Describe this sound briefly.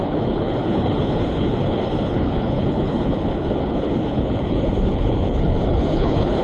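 Ocean swell breaking and washing over a rock platform, a steady rushing that swells and eases, with wind rumbling on the microphone.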